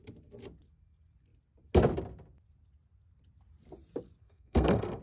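A Rhino USA 1-inch ratchet tie-down strap's ratchet buckle being released: a few light clicks, then two loud metal clacks about three seconds apart as the lever is worked and the handle is snapped open.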